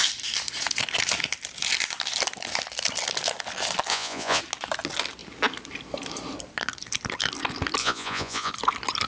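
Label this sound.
chewing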